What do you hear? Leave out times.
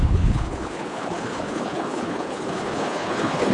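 Wind buffeting the microphone.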